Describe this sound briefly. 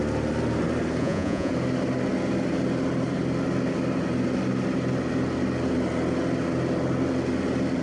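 Kubota G6200H diesel garden tractor running steadily while mowing tall grass, its pitch sagging briefly a couple of times as it takes on load.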